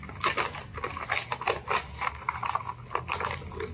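Brown kraft-paper package being pulled and torn open by hand: a quick, irregular string of paper crinkles and rips, with a sharper rip a little past three seconds in.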